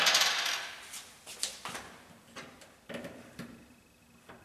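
Handling noise: a loud rattling clatter right at the start that dies away within about a second, then a few light knocks and taps, as hands work the red sampling pipes at the top pipe inlets of a wall-mounted smoke detector.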